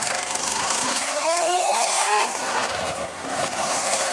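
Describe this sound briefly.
Lifted 4x4 pickup truck engines revving hard, the pitch repeatedly climbing and dropping, as the trucks drive through a mud bog with their tyres churning through the mud.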